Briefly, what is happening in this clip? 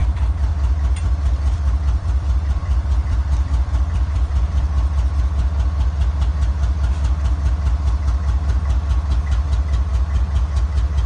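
Norfolk Southern 7583, a GE Evolution-series diesel locomotive, idling with a steady low rumble and a fast even pulse.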